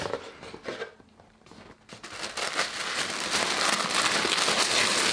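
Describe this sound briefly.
A cardboard box lid lifted open with light rustles.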